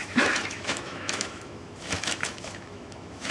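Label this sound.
plastic sheeting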